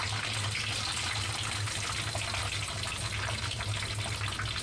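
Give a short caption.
Hot cooking oil sizzling steadily with many small crackles as breaded chicken pieces deep-fry.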